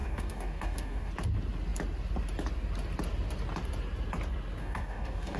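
Sharp, irregular clicks, about two a second, over a low steady rumble.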